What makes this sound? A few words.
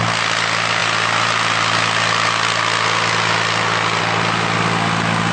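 tractor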